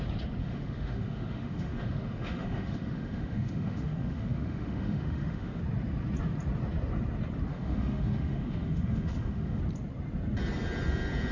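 Electric train running on the rails: a steady low rumble with scattered faint clicks. About ten and a half seconds in, the sound cuts abruptly to a steadier hum with thin high whining tones.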